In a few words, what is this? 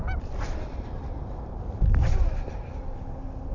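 goose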